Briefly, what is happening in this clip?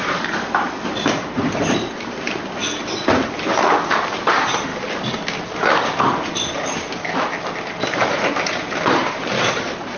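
Cardboard strips and bundles of paper firework tubes being handled and stacked: irregular taps, knocks and scraping of cardboard on cardboard.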